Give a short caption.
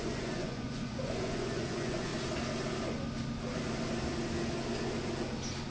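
Large-format flex banner printer running.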